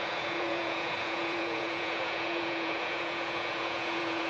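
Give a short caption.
Boeing 787 jet engines running at taxi power.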